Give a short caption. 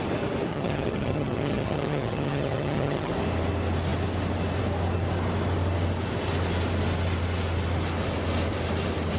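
Steady, loud noise of airliner jet engines.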